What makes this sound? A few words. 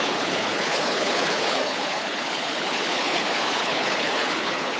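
ocean waves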